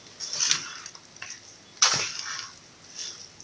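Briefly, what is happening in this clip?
Hands mixing raw meat chunks with sliced onion, green pepper, tomato and potato in a metal tray.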